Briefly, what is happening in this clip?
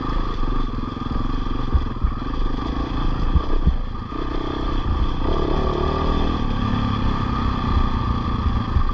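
Dirt bike engine running while the bike is ridden over rough, stony ground.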